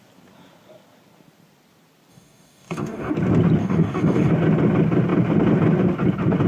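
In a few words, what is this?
car starter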